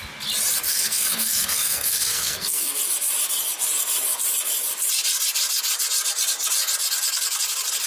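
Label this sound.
hand sanding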